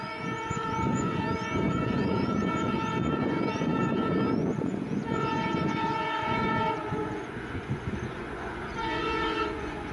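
WDG3A diesel locomotive's multi-tone horn sounding three times: a long blast of about four and a half seconds, a second of about a second and a half, and a short toot near the end, over the low rumble of the approaching train.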